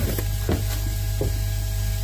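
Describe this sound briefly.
Cardboard delivery box being opened and its packing handled.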